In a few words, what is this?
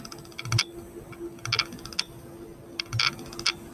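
mouth click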